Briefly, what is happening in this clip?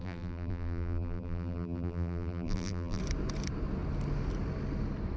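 Outdoor street ambience: a steady low rumble of road traffic.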